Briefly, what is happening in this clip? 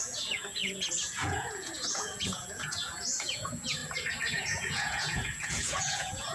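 Poultry calling: a steady stream of short high peeps and chirps mixed with lower clucking. There are two sharp taps.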